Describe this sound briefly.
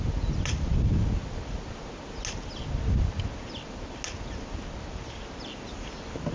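Outdoor bush ambience.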